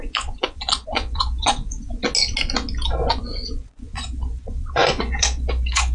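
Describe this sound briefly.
Close-miked chewing of stir-fried kimchi and pork belly, faint, with many small wet mouth clicks.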